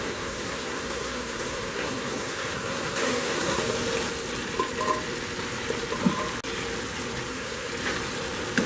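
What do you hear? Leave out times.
Penne and zucchini-tomato sauce sizzling in a stainless steel skillet while being stirred with a wooden spoon, with a few light knocks of the spoon against the pan. A steady hum runs underneath.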